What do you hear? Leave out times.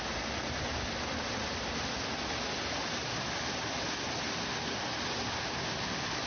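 Several artificial rock-face waterfalls pouring into a shallow pool.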